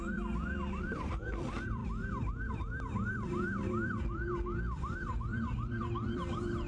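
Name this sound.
police siren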